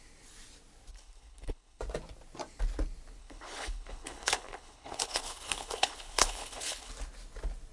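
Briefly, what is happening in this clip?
Trading cards being handled and set down, with scattered light taps and clicks.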